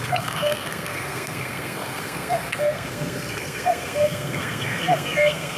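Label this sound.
bird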